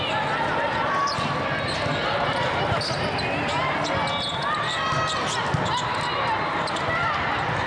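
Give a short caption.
Busy hubbub of a large hall full of volleyball courts: many overlapping voices and players' calls, with volleyballs being struck and bouncing off the floor again and again.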